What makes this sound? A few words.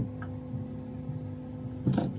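tool handling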